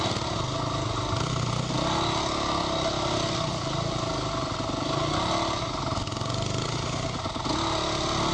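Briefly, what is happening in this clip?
Dirt bike engine running under load on trail.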